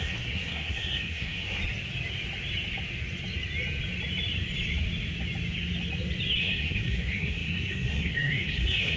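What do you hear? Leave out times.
Dawn chorus of many birds calling and chirping over each other, with a steady low rumble underneath.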